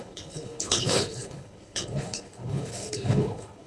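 Eating utensils clinking and scraping against a bowl of noodles, in several short, sharp clicks.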